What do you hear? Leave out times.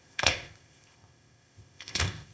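Slime being slapped and squashed against a tabletop by hand: about five sharp, separate slaps.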